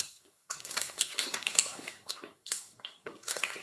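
A plastic snack pouch crinkling and rustling in the hands as it is opened: a quick, irregular run of sharp crackles.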